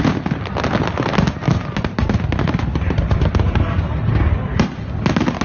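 Fireworks display going off in a dense, continuous barrage of sharp bangs and crackles over a low rumble.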